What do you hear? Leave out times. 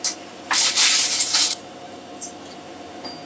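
Hands handling cardboard packaging and a metal dosing ring: short scrapes, rustles and light taps.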